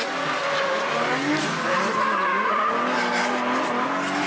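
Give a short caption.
Drift car's engine heard from inside the cabin, revving hard with rapid rises and falls.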